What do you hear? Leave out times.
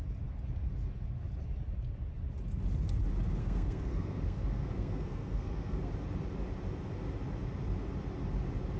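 Road noise of a car driving on slushy roads, heard from inside the cabin: a steady low rumble of engine and tyres.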